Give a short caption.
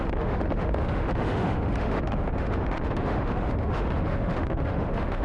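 Loud, steady wind rushing over the microphone of a front-mounted camera on a bicycle ridden at race speed.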